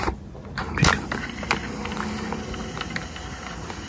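A sharp click from a Sony WM-FX45 Walkman's control button about a second in. It is followed by the faint steady whirr of the Walkman's tape transport motor running with no cassette loaded, now turning on a new rubber drive belt.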